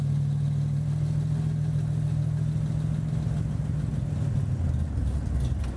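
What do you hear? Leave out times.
Big-block 440 V8 of a 1971 Plymouth Scamp, heard from inside the cabin while driving.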